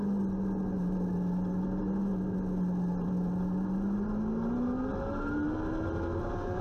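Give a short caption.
Restrictor-class micro sprint car's engine heard from inside the cockpit while racing on a dirt oval, with tyre and chassis rumble underneath. The engine pitch sags and climbs as speed changes through the laps.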